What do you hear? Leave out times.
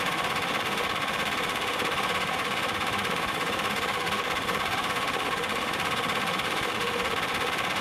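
Steady mechanical whirr with several constant tones, unchanging throughout, typical of a Super 8 film projector running.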